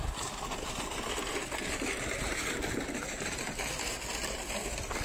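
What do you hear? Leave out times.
City street ambience: a motor vehicle's engine running amid steady traffic noise, with scattered short clicks.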